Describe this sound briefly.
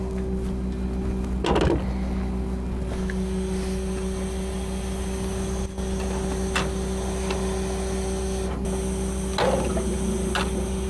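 Steady machine hum with a few held tones, broken by sharp metal-and-pipe clanks and knocks as fittings are worked at the wellhead.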